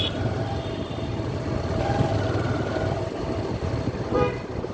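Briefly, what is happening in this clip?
Busy road traffic: steady engine and road noise.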